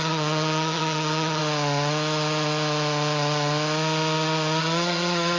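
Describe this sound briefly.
Echo 2511T top-handle chainsaw's small two-stroke engine at full throttle cutting through a black walnut log.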